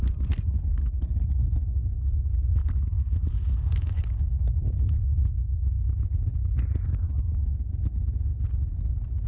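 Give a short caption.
Kick scooter rolling over street pavement: a steady low rumble from its wheels, with frequent short clicks and rattles as it goes over cracks and bumps.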